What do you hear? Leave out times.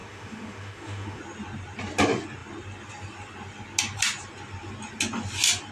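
Cookware clattering: a glass pan lid and a spoon knocking against a nonstick wok in a scattering of short clinks and clacks.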